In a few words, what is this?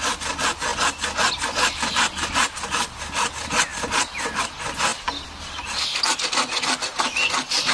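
bow saw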